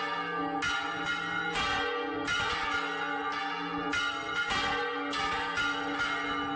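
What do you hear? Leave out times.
Church bells hung on wooden counterweighted headstocks being swung full circle by hand in the Spanish volteo style, several at once. Their clappers strike over and over in a loud, dense, overlapping peal of many bell tones with no pause.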